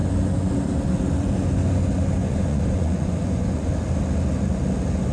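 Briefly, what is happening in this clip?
Cessna Caravan's single Pratt & Whitney PT6A turboprop running steadily.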